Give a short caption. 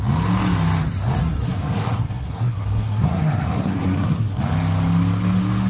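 Monster truck engine revving hard, its pitch rising and falling several times.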